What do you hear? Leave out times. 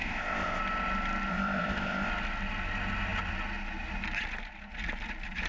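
Ural motorcycle's flat-twin engine running steadily under way, heard from the bike's on-board camera.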